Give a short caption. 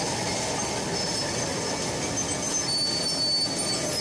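Automatic plastic cutlery and salt-and-pepper packing machine running: a steady mechanical clatter with thin, high squealing tones over it.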